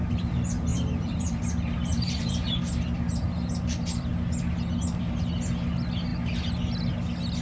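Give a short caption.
Budgerigars in a nest box chirping: a rapid scatter of short, high cheeps that thickens into busier bursts now and then, over a steady low hum.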